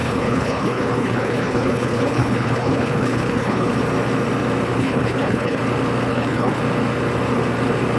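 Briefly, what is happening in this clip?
Metal lathe running steadily with a honing stone held against the spinning workpiece, lubricated with honing oil.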